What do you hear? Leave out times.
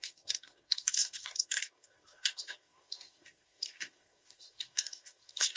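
Foam fruit-protector netting crinkling and rustling in short irregular bursts as thin wire is wound and twisted around it to bind a flower.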